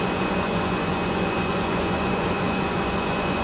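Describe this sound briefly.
Steady machine hum with a thin, constant high whine from the running CNC lathe's equipment while the spindle is stopped.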